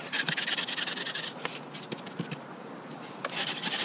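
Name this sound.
ice scraper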